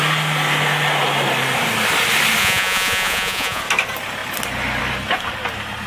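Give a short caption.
Land Rover Defender driving slowly through deep mud.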